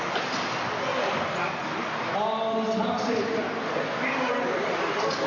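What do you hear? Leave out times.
Race announcer's voice over a PA in an echoing hall, with electric 2WD modified RC buggies running on a carpet track beneath it.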